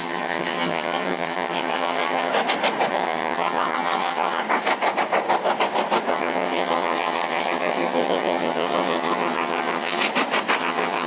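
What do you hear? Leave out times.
LMS Black 5 steam locomotive working hard, its chimney exhaust beating in a fast, even rhythm.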